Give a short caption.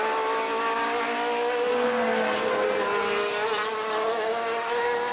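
Group C sports-prototype race cars accelerating out of a corner one after another, their engine notes rising slowly as they pull away.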